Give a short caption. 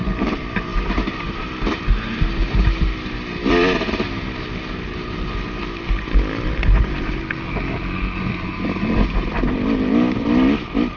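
Yamaha dirt bike engine heard on board, its revs rising and falling with the throttle, with scattered knocks.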